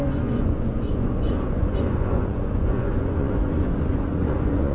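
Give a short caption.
Motorcycle engine running under way.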